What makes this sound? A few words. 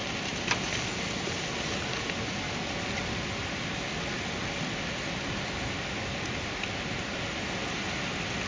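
ambient noise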